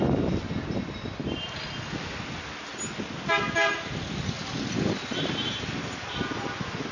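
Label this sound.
car horn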